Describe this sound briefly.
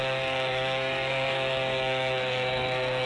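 Petrol rail saw (a two-stroke abrasive disc cutter) cutting through a steel rail.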